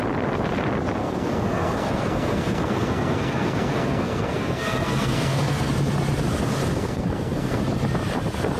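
Wind buffeting the microphone on a motorboat under way, over the run of its outboard engine. A low engine hum swells for a second or two about five seconds in.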